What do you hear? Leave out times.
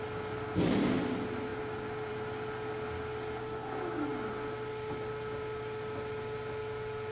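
Vanguard CW61 40" x 80" engine lathe running on low speed: a steady motor and gearbox whine over a hum. Clunks come as the headstock controls are worked.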